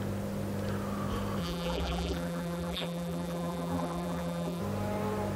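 Refrigerator humming steadily at a low pitch, with faint wavering, gliding tones, the weird noises this fridge makes. A short sharp click about two and a half seconds in.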